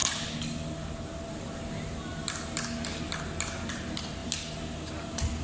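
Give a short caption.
Badminton rackets striking a shuttlecock in a doubles rally in a large hall.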